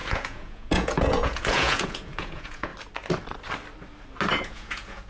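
Kitchen prep handling: food packaging being opened, crinkling and tearing, with scattered knocks and clatter on the worktop and pans.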